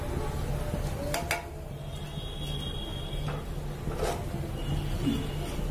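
A metal slotted ladle scrapes and clinks against an aluminium kadhai as fried urad dal vadas are lifted out of hot oil, with a few sharp clinks, over the sizzle of the frying oil.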